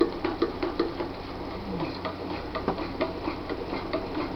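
A stirring rod ticking and scraping against the side of a small metal pot of heated liquid soft plastic as it is stirred: a run of light, irregular ticks, several a second at first and sparser later, over a steady low hum.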